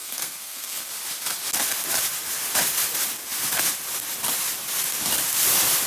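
Dense rustling and crackling with many small snaps, kept up throughout.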